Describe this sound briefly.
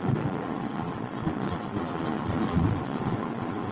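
Small silver chain ornaments jingling and clinking faintly as they are handled, with a couple of soft knocks.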